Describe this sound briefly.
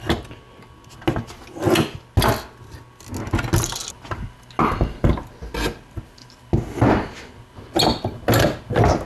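A123 26650 lithium iron phosphate cells, joined by nickel strips, being worked loose from a plastic cell holder and set down on a wooden workbench: irregular knocks, clacks and short scrapes.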